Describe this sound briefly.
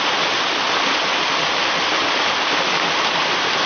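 Small waterfall splashing into a rocky stream pool.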